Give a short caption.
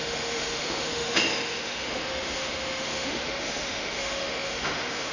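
Steady running noise of an automatic TIG welding machine for beer keg top rings, with a faint steady hum.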